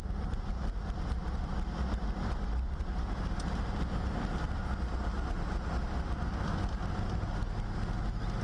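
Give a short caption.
C5 Corvette's 5.7-litre V8 heard from inside the cabin, running at low to moderate revs with its pitch stepping up and down.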